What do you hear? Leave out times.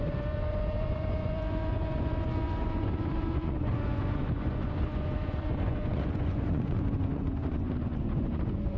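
Motorcycle engine at track speed, heard onboard, with wind rushing over the microphone. The revs hold, dip.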